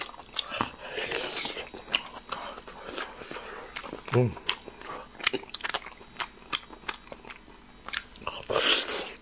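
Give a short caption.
Close-miked chewing of soft braised meat on the bone.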